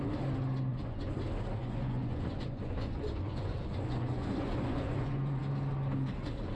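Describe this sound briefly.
Jeep Cherokee prerunner heard from inside the cab while driven hard over rough desert dirt. The engine runs under load.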